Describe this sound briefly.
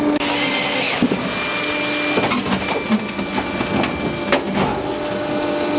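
TMS-45 firewood saw-splitter running.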